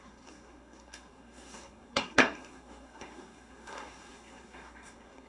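Tableware clicking and tapping while eating: a spoon knocking on the dishes, with two sharp clicks close together a little after one and a half seconds in.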